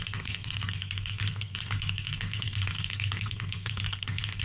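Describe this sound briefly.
Continuous typing on a custom PLX mechanical keyboard with lubed, filmed NK Silk Black linear switches (Cherry MX tops), a gasket-mounted POM plate with no foam, and GMK keycaps: a dense, steady stream of keystroke clacks.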